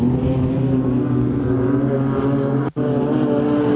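Speedway sprint car engine running in a steady drone on a dirt track, broken by a very short gap just before three seconds in.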